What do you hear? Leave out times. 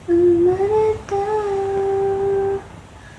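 A woman humming a tune in long held notes.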